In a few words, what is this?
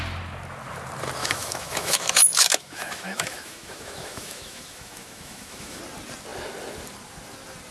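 rifle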